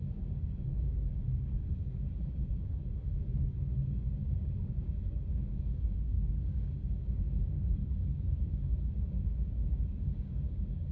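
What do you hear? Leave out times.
Low, steady rumble of a train passing a railroad crossing, heard from a car waiting at the lowered gate.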